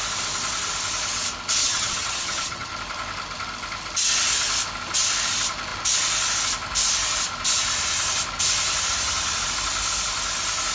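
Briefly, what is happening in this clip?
Compressed-air spray gun spraying finish onto carved wood in repeated bursts of hiss. The hiss breaks off for a moment each time the trigger is let go.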